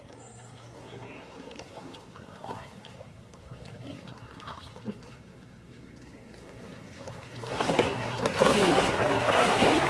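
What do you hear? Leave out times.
Small waves lapping against a rocky lakeshore, with little splashes and trickles over the stones.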